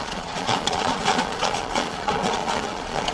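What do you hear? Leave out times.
Hail falling hard on pavement and vehicles.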